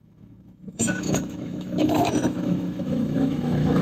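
Copper espresso-machine boiler parts and fittings clinking as they are handled: one sharp clink about a second in and another about two seconds in. A steady low background noise runs beneath them.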